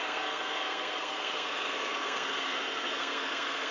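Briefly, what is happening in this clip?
Radio-controlled model construction machine running with a steady, engine-like hum whose pitch holds level.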